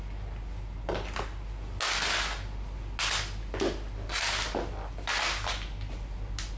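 Cowboy boots stepping on packets of Ritz crackers: about half a dozen sharp crunches of crackers breaking and wrappers crinkling, the loudest and longest about one and a half seconds in.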